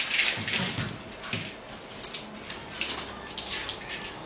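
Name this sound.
dog claws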